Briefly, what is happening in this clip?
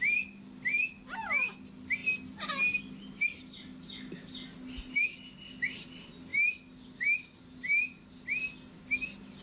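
Gray francolin calling.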